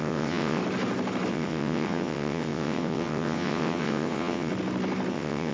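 Helicopter engine and rotor running steadily: a constant drone with a fast fluttering beat.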